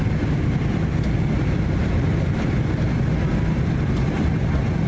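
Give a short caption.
Steady low roar of a jet airliner cabin in flight: engine and airflow noise, with a few faint ticks.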